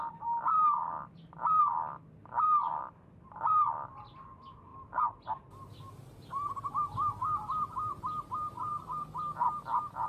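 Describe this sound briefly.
Zebra dove (perkutut) cooing: phrases of short, quickly repeated coo notes, some run together into fast trills, with brief gaps between phrases.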